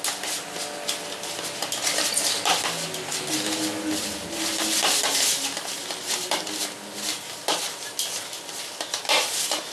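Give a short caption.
Hands mixing and kneading a soft flour dough in a plastic basin: quiet handling noise with scattered taps and knocks against the bowl.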